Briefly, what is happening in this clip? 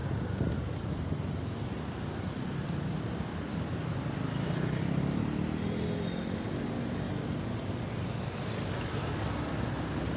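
Honda Scoopy scooter ridden through city traffic: its small engine running under a steady rumble of road noise.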